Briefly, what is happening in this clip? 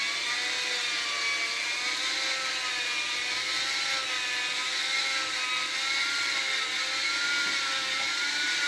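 Hand-held electric drill running steadily, spinning a polishing tool inside a scooter engine's cylinder bore. Its motor whine wavers slightly in pitch as the tool is worked up and down.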